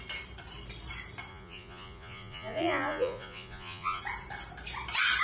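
Shih Tzu puppies yipping and whining for food, with one drawn-out whine about three seconds in and the loudest, sharpest yips near the end, over a run of light clinks and clicks like dishes.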